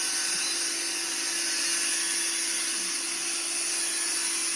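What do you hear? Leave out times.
Bosch cordless stick vacuum cleaner switched on, running steadily with a constant motor whine.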